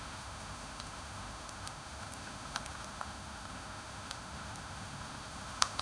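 Egg batter sizzling in the heated wells of a Grillo-400 electric egg roll maker: a steady hiss with scattered small pops, the sharpest a little before the end. The eggs are cooking through on their skewers and are nearly done.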